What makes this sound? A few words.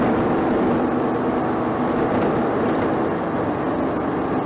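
race car engine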